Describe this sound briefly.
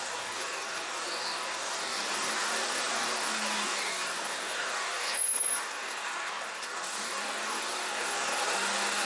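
Road traffic: a steady rumble of cars and heavier vehicles going by.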